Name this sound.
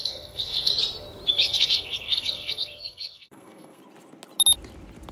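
bird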